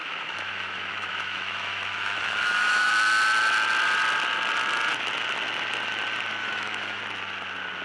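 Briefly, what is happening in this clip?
Yamaha RD350 YPVS two-stroke twin running as the bike is ridden, under a steady rush of wind and road noise on the bike-mounted microphone.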